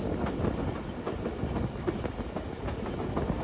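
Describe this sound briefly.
Passenger train coaches running at speed, a steady rumble with wheels clattering on the rails, heard from an open window of a moving coach.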